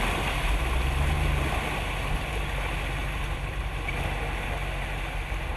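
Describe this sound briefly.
Jeep Grand Cherokee Trailhawk running low and quiet at a crawl.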